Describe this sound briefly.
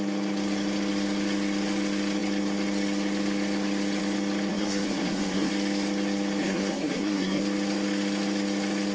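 Woodturning lathe running with a steady, even hum as a hand-held turning tool shaves a spinning carrot.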